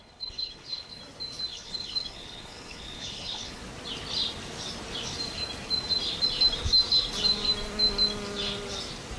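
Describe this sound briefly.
Honeybees buzzing at fruit blossom, with songbirds trilling and chirping steadily in the background.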